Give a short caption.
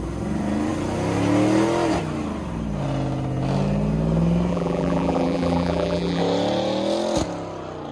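Pickup truck doing a burnout, rear tyre spinning on the pavement. The engine is first held at a steady high rev.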